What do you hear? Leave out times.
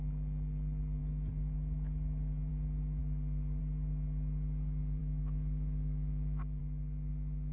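Steady electrical hum from the nest-box camera's audio line, a low drone with a constant buzz above it, with a few faint clicks from movement in the box.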